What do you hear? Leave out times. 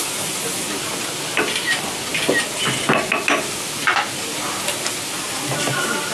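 Thin crepe batter sizzling on a hot round crepe griddle as it is spread with a wooden T-shaped spreader: a steady hiss with scattered sharp clicks and taps.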